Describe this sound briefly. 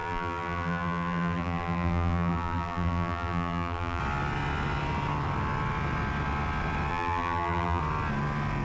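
Ducati Panigale 1299S's V-twin engine pulling hard through a run of bends, its pitch rising and falling with throttle and gear changes, with wind rushing over the bike-mounted microphone.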